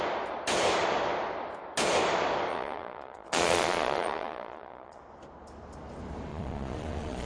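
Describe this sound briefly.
Sig Sauer P365 pistol firing about a dozen single shots at uneven intervals in groups.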